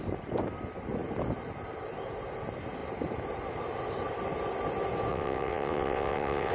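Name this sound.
coal train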